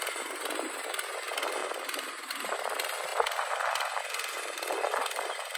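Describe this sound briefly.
Small engine of a walk-behind motor cultivator running steadily while it ploughs a furrow.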